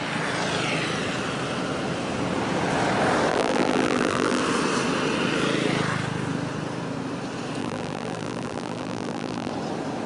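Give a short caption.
Motor vehicles passing on a paved road: engine and tyre noise swells and sweeps in pitch.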